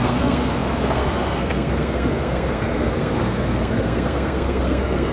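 Shallow stream running over rocks: a steady rush of water, with one light click near the end.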